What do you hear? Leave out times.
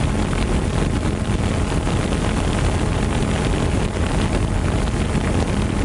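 DJI Phantom 2 quadcopter's motors and propellers buzzing steadily, mixed with wind rushing over the camera's microphone.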